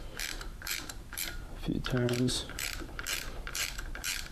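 Hand socket ratchet clicking in short bursts, about two a second, as it backs out the clutch spring bolts on a Honda Grom's clutch pressure plate.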